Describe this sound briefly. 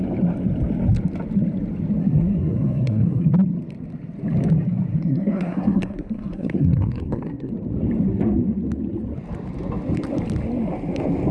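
Swimming-pool water heard from underwater: a loud, muffled, churning rumble as swimmers with fins kick and move past, with scattered sharp clicks and knocks.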